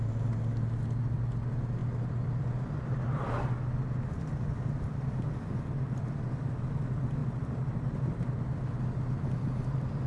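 Car engine and road noise inside the cabin of a moving sedan: a steady low drone.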